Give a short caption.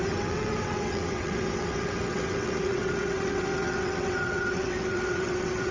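Forklift running with a steady whine over a machinery hum.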